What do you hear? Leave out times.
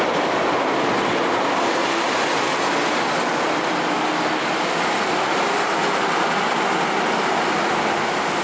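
Old-generation SMRT metro train running on an elevated concrete viaduct: a steady rushing noise of wheels on rail, fairly even in level throughout, with no distinct clicks or squeals.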